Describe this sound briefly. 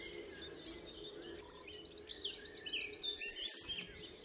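Male Eurasian penduline tit calling.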